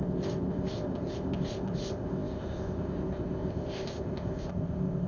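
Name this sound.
cloth wiping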